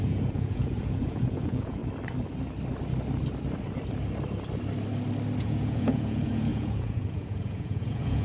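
A vehicle's engine running steadily as it drives along, with a continuous low rumble and a few faint clicks.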